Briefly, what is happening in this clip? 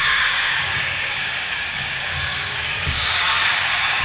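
Echoing gymnasium crowd chatter at a volleyball match.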